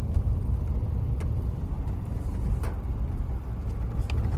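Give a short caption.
Car driving on a road, heard from inside the cabin: a steady low rumble of engine and tyres.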